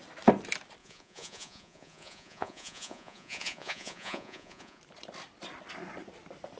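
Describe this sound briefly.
Paper documents handled and pages turned at a signing table.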